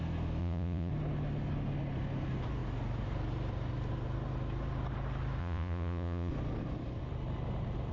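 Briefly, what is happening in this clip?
Honda ATV engine running while it is ridden.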